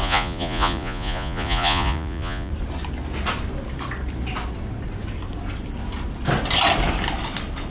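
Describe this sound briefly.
Dogs eating from stainless steel bowls on concrete: scattered clinks and scrapes of the metal bowls amid eating noises.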